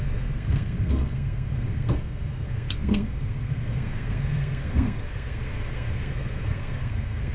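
Steady low cockpit rumble of a Boeing 737-8 MAX taxiing, with a few soft thumps and two sharp clicks about two and a half seconds in.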